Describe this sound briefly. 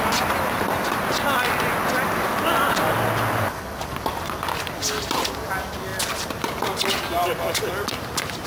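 Tennis rally on a hard court.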